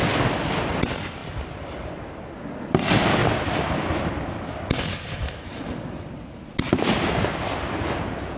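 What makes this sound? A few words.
fireworks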